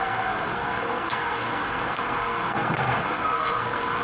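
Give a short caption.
A few small sharp clicks and taps as a metal laptop hinge bracket is handled and set against the plastic base case.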